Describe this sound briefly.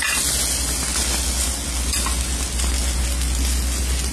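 Chicken sizzling on a wire grill rack over an open wood fire, with a few sharp crackling pops from the fire.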